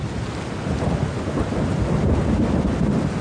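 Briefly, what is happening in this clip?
Rain falling steadily on a wet stone terrace.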